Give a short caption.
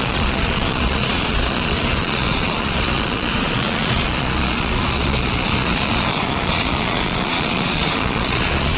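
Jet aircraft engines running on an airfield: a steady roar with a thin high whine over it and gusty wind rumble underneath.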